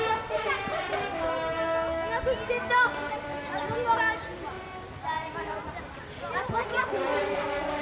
Montmartre, Paris, France - Park Hunting Horn and Kids [Montmartre]
Derrière le sacré-cœur dans un petit parc.Un joueur de cor de
chasse s'entraine.Des enfants jouent.
Park ambiance.hunting horn player training . Kids playing
.Afternoon
3 October 2013, ~16:00